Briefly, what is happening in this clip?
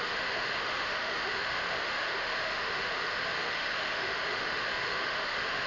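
Untuned radio static.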